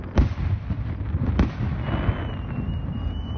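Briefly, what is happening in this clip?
Aerial fireworks bursting.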